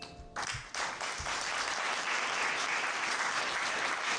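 The final piano chord rings out and cuts off about half a second in. Audience applause then breaks out, swelling within a second or so into steady clapping.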